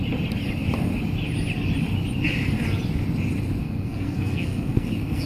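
Outdoor ambience: a steady low rumble with faint bird chirps and calls.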